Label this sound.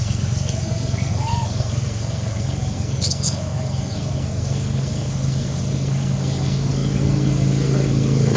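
vehicle engine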